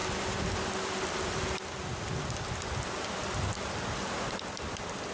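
Steady rain falling, with sharp drops pattering close by. A faint steady hum underneath drops away about one and a half seconds in.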